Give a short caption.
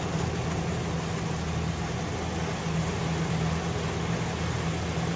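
Rice harvester's engine running steadily at a constant low pitch, with an even mechanical noise over it.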